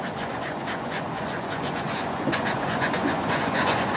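Black felt-tip marker writing on lined paper: a quick, irregular run of short scratching strokes as letters are written.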